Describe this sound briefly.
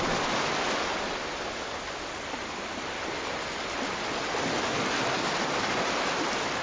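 Small sea waves washing onto a rocky, sandy shore.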